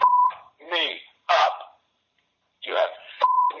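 Censor bleep, a steady single-pitch tone, sounding twice, near the start and about three and a half seconds in, blanking out expletives in a man's angry, shouted rant.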